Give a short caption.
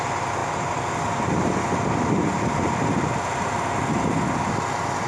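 A diesel-hauled passenger train standing at a station platform with its engine idling: a steady hum carrying two constant tones, with irregular louder rumbling swells over it.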